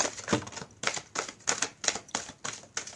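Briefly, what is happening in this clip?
An Angel Answers oracle card deck being shuffled by hand.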